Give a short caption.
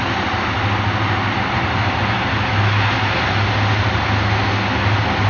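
Union Pacific diesel locomotives leading a coal train on the approach: a steady low engine rumble that grows slowly louder.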